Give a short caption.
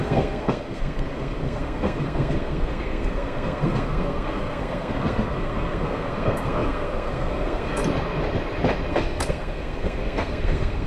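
DEMU train running along the line, heard from on board: a steady rumble of wheels on rail.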